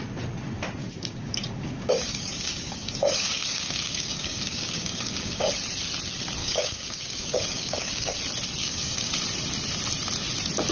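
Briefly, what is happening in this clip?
Chopped onions sizzling steadily in hot oil in a pot.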